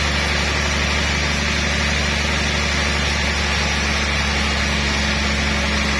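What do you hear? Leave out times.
Hai Tai Iron Works band sawmill running steadily while its blade rips lengthwise through a trembesi (rain tree, Samanea saman) log: a continuous sawing hiss over a steady machine hum.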